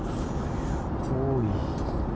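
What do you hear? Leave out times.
Steady airliner cabin noise in flight, a constant low rumble and hiss, with a few faint crinkles as a plastic sauce tube is squeezed.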